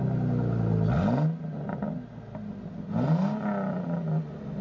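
Ford Mustang V6 engine running through a very long makeshift exhaust pipe lying on the ground, blipped twice: each rev rises quickly and drops back toward idle, about a second in and again about three seconds in.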